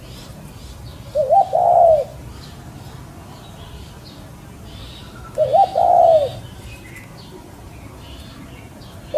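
A dove cooing three times, about four seconds apart, each call a short note followed by a longer, arching one. Faint high chirping from other birds runs behind it.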